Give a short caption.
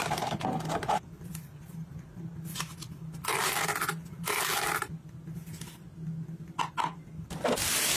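Close-up handling of product packaging: plastic film and a clear plastic box crinkling and rustling.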